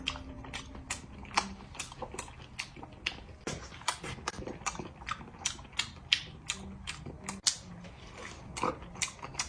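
Close-miked eating sounds: a person chewing sticky braised meat, with irregular wet smacks and clicks of the mouth and lips, several a second.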